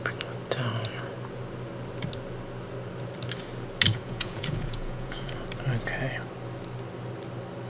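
Scattered computer mouse clicks at an irregular pace, the sharpest about four seconds in, over a steady low hum. A faint breathy murmur from the narrator comes about a second in and again near six seconds.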